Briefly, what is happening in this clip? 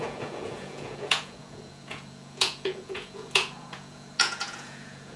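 Screw cap being twisted off a 2-litre plastic bottle of fizzy cola.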